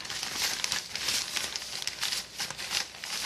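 Clear plastic bag of flour batter mix crinkling and rustling in irregular bursts as it is shaken and handled.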